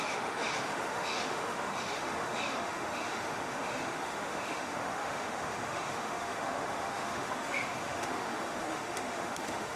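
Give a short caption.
Street traffic with a procession of vintage cars driving past, a steady rush of engine and tyre noise.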